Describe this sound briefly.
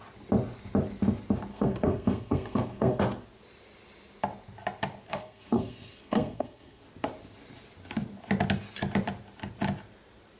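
Small screwdriver turning screws out of a Dali Katch G2 speaker's plastic back plate: a long run of small clicks and scrapes, with knocks of the tool and the speaker on a wooden tabletop.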